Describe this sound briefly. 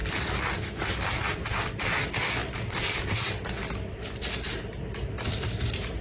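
Quick, irregular light tapping and crinkling of aluminium foil and paper under the hand as paint is dabbed and picked up on a foil palette.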